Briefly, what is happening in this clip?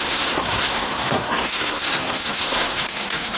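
Blue British Shorthair kittens chattering: quick, irregular clicks and little chirps, with the rustle of a feather wand toy.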